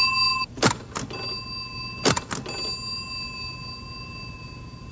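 Hollerith punch-card tabulator working: the press and counters make sharp clicks, and its small bell rings three times, the last ring fading slowly. The bell signals that a card has been counted.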